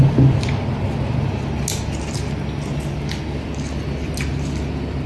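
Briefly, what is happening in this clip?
A baby monkey biting and chewing kernels off a corn cob: small wet crunching and clicking bites over a low steady hum.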